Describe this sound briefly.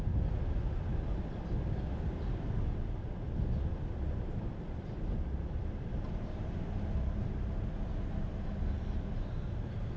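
Steady low rumble of a car driving along a road: tyre, engine and wind noise, with no distinct events.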